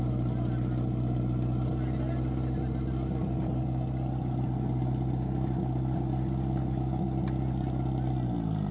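Portable fire pump's engine running flat out at high, steady revs. Near the end the revs drop briefly, then climb again.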